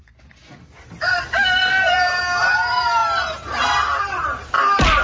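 A dog howling in a long, drawn-out crowing call, like a rooster's crow, that holds its pitch and then falls away, followed by a shorter call. A sharp thump comes near the end.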